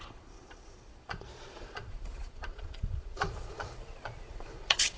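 Light scattered clicks and soft knocks of hands and tools fitting a new spark plug and its lead, with a sharper click near the end.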